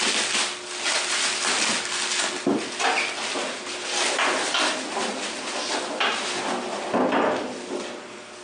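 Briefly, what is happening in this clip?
Black plastic wrap cut with a small knife and peeled off a DTF powder-curing heater: steady crinkling and tearing with scattered knocks against the unit.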